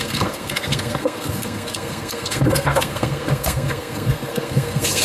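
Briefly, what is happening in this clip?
Handling noises from a metal telephone bell-set cover on a wooden table: light rustles and clicks.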